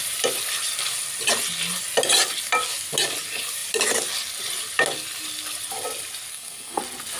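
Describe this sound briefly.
Ground meat and red pepper strips sizzling in a nonstick wok.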